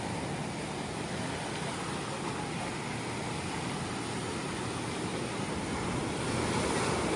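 Steady rushing noise of a moving vehicle, road and wind noise with no distinct engine note.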